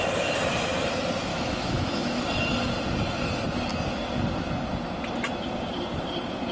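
Double-stack container train's well cars rolling past: a steady rumble of steel wheels on rail, with faint high wheel squeal now and then and a single brief clank about five seconds in.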